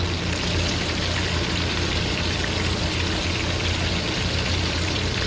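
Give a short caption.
Flour-breaded chicken wings deep-frying in hot oil in a cast iron skillet: a steady sizzling hiss with fine crackles.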